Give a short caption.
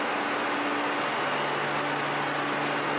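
A Madrid Metro Serie 8000 train standing at the platform with its doors open: a steady hum from its onboard equipment under a constant hiss.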